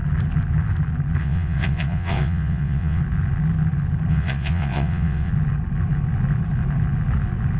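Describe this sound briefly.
Steady low rumble of wind buffeting the microphone of a camera moving along the road.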